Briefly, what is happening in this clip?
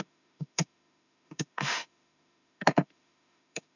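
Computer keyboard keys pressed as Shift and the spacebar are tried for typing a non-breaking (hard) space: a dozen or so irregular key clicks.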